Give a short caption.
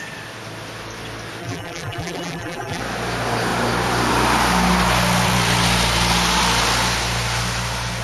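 Two motor vehicles passing in turn, each a rising and fading rush of engine and road noise.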